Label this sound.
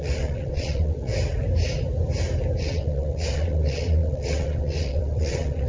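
breathing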